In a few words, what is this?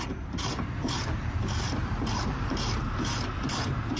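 ratchet wrench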